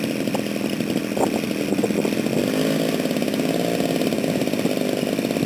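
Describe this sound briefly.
Engine of a radio-control Stearman biplane running as the model taxis on grass, its pitch rising and falling with the throttle. It gets louder.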